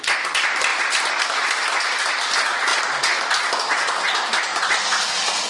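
Audience applauding, a dense patter of many hands clapping that starts sharply, holds steady and dies away shortly before the end.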